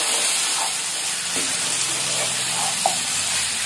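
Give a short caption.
Onion-tomato masala sizzling and frying in a non-stick pan while a wooden spatula stirs it, with occasional sharp clicks of the spatula on the pan.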